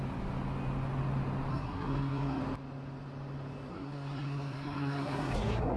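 A steady low drone with a hiss, dropping in level about three seconds in, then swelling briefly and loudly near the end before fading away.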